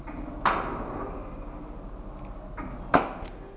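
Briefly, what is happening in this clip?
RTMQ 320 flat-bed die-cutting and hot-stamping machine cycling.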